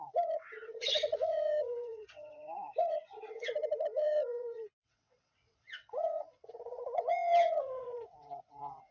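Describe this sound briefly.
Barbary dove (ringneck dove, 'puter') cooing in long runs of repeated rolling coos.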